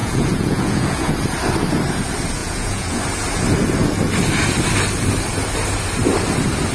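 A tall waterfall and its rocky stream: a steady, low rush of falling and tumbling water.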